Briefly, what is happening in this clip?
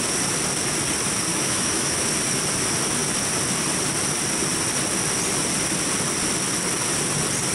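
Continuous high-pitched insect chorus, steady and unchanging, over a soft even hiss.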